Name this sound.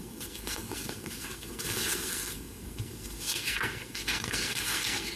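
paper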